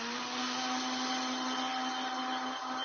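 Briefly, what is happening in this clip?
Countertop blender motor switching on.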